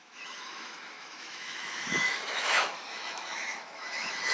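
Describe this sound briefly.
Electric 1/10-scale RC cars, an Associated SC10 4x4 short-course truck and a Durango DEX410 buggy, running on an artificial-turf track: motor and gear whine with tyre noise that swells as the cars pass close.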